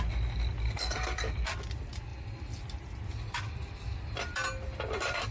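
A string of sharp metal clicks and clinks as the hinged cover of a pull-out AC disconnect box is opened and the disconnect inside is handled, over a low steady hum that drops away about one and a half seconds in.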